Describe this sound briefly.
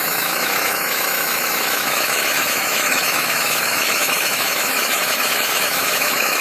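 Small electric motor of a miniature model paddy thresher running steadily, spinning the threshing drum through rubber-band belts, with rice stalks held against the spinning drum.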